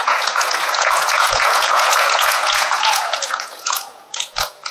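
Audience applauding, a dense patter of many hands clapping that fades away after about four seconds.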